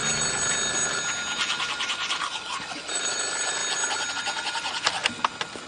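Telephone ringing twice, each ring a fluttering high tone about two seconds long with a pause of about a second between them, followed by a few clicks near the end.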